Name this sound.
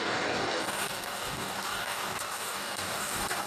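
spoon stirring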